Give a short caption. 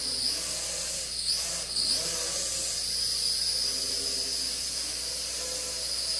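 Traxxas Alias mini quadcopter's motors and propellers whining as it flies, the pitch rising and falling with the throttle.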